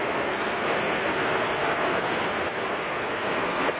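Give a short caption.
Niagara Falls thundering over its brink: a steady, unbroken roar of falling water that swells and eases slightly in loudness.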